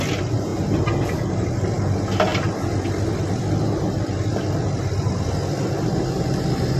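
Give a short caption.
Shantui SE135 crawler excavator's diesel engine running steadily under load as it works its hydraulic arm.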